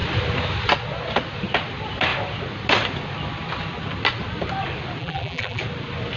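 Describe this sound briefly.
Bolo knife chopping at the base of a bamboo shoot.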